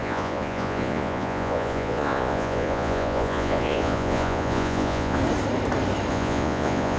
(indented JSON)
{
  "title": "Central railway station, Bologna, Italy - train connections",
  "date": "2012-10-30 15:16:00",
  "description": "A glimpse of modern life hurry: taking a train connection. Jumping off a train in arrival, moving faster trhough the crowd to reach the arriving connection and jumping on the next one in few minutes. A variety of loud sounds here.",
  "latitude": "44.51",
  "longitude": "11.34",
  "altitude": "47",
  "timezone": "Europe/Rome"
}